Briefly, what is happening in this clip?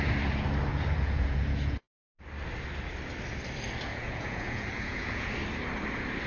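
Road traffic beside a highway.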